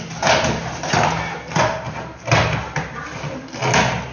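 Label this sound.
box cutting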